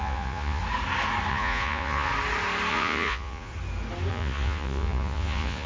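Red Alfa Romeo hatchback's tyres skidding on the road surface, with the engine running under load. The loud hiss of the skid cuts off suddenly about three seconds in, leaving the engine and a low rumble.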